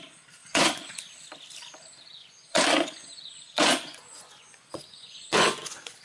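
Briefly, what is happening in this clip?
Meat cleaver chopping through raw beef rib bones on a wooden chopping block.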